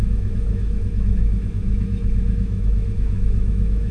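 Boat engine running steadily, a low rumble with a constant hum.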